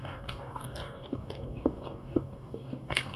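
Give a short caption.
Close-up chewing and mouth smacking of someone eating fried fish balls dipped in vinegar, with many small irregular clicks.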